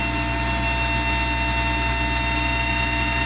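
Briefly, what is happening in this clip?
Steady whirring of an xTool D1 laser engraver setup: its cooling fans, air assist pump and exhaust vent fan, with several fixed whining tones over a low hum.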